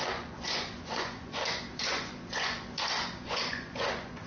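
Wooden pepper mill grinding black peppercorns: a steady run of grinding twists, about two a second.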